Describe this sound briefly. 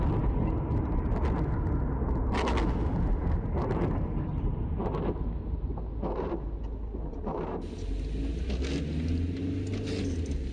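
Inside a car: a steady low rumble of the engine and road.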